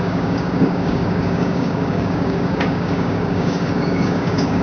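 Mercedes-Benz Citaro C2 city bus standing with its engine idling: a steady, even low hum.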